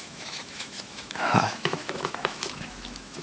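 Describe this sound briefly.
Wooden snake cube puzzle blocks giving faint clicks and knocks as latex-gloved hands twist and fold them into a cube. Three short, soft vocal sounds, breathy or whispered, stand out.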